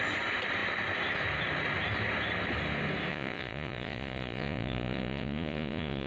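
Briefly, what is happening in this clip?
Electric bicycle's rear BLDC hub motor, running off a single 12 V battery, spinning the rear wheel.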